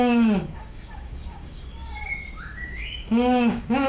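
A person's drawn-out vocal sounds without words, like groans or moans: one at the start, then a quick series near the end. Faint bird chirps come in between.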